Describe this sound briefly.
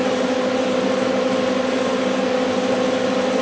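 Electric radiator cooling fan running steadily at partial speed under a PWM fan controller's cooldown timer after the ignition is switched off: a steady hum with a steady whine.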